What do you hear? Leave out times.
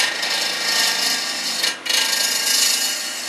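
A few sharp wooden knocks and clicks as segmented wood rings are handled.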